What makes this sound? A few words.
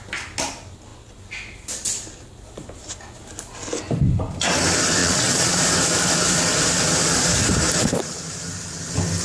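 scraping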